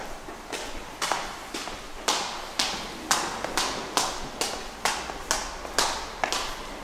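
Hard-soled footsteps on stairs, sharp clicks about two a second, loudest and quicker in the middle as a second person's steps pass close by.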